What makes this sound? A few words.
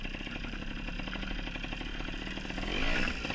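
dirt bike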